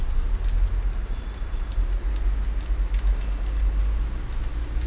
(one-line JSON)
{"title": "budapest, tomp utca, melting water drops from the house roof", "description": "morning time - ice and snow melting\nand dropping fromm the house roofs - some cars and passengers passing bye slowly\ninternational city scapes and social ambiences", "latitude": "47.48", "longitude": "19.07", "altitude": "108", "timezone": "Europe/Berlin"}